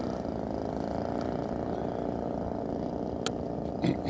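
Engines of a radio-controlled C-119 model aircraft running steadily as a low, even hum, with a sharp click a little before the end.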